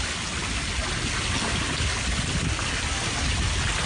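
Sea water splashing and sloshing around an outrigger fishing boat, over a steady low rumble.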